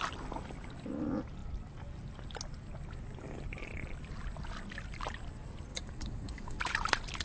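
Splashing and sloshing in shallow muddy water as a man wades and gropes through it by hand. A louder flurry of splashes comes near the end, as a caught fish lands in a plastic tub of water.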